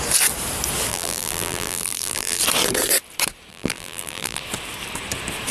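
A hooked pike splashing at the surface while it is landed by hand, mixed with scraping and rustling of a sleeve brushing against the microphone and sharp handling clicks. The sound drops out suddenly about three seconds in for under a second.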